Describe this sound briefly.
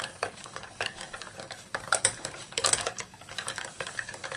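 Hand-cranked die-cutting machine being turned, with a steady crackle of clicks and grinding as the acrylic cutting plates holding a metal butterfly die roll through the rollers.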